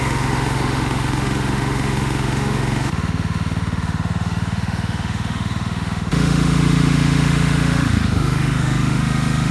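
Cub Cadet garden tractor engine running steadily under load as it pulls a one-bottom plow through wet ground. The sound changes abruptly about two and a half seconds in and again about two-thirds of the way through, becoming louder.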